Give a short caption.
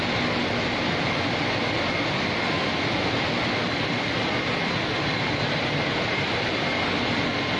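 Wire electroplating production line running: a steady, unchanging machine noise with a faint low hum and a faint high whine.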